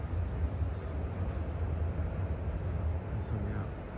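Steady outdoor city rumble: a deep low drone with an even hiss above it, the background noise of an open car park beside busy streets.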